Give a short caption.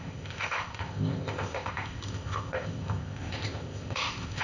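Hitachi cordless power driver running in short repeated bursts with a high whine as it backs out the fan-mounting screws of a metal rack-unit chassis.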